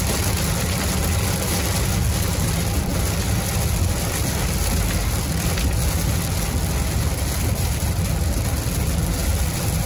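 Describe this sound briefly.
Heavy rain hitting a moving car's windshield and roof, heard from inside the cabin, over a steady low rumble of road and engine noise.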